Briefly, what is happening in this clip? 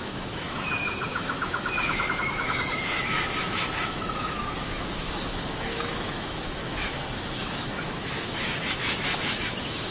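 Birds singing over a steady, high chirring of insects.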